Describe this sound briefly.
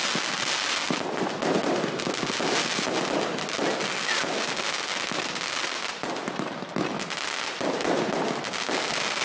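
Fireworks going off in quick succession: a dense run of bangs and crackling star bursts.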